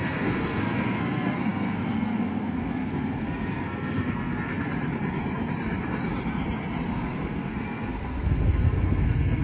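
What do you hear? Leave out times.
Union Pacific freight train rolling past, cars of covered hoppers and tank cars: a steady, loud rumble and clatter of steel wheels on the rails.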